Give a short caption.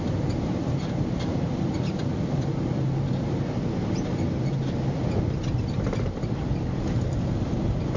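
Steady cabin noise of a Boeing 767-300 rolling on the ground after landing, heard from a window seat over the wing: the engines running at low power under the rumble of the airframe, with a steady low hum throughout.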